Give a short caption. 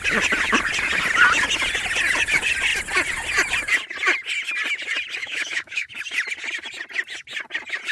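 Eastern spot-billed duck ducklings peeping continuously, many high, short calls overlapping in a busy chorus.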